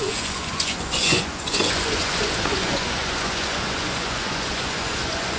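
A hand squeezing and mixing moist grated coconut in a clay bowl gives a few short crackling rustles, then a steady even hiss for the rest.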